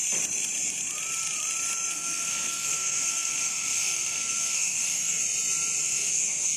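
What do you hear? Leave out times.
Automatic TIG welding arc from a motorized welding head burning with a steady hiss.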